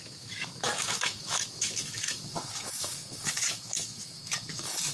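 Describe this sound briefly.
Wood campfire crackling and popping in irregular sharp snaps as sticks of kindling are fed onto it.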